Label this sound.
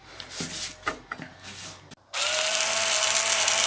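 spice grinder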